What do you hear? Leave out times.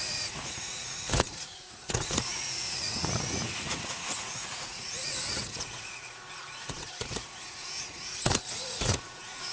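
Xray XB2 2WD electric buggy's 13.5-turn brushless motor and gear drivetrain whining, rising and falling in pitch over and over as it accelerates and brakes around the track. Sharp knocks and clatters come throughout from bumps, landings and hits.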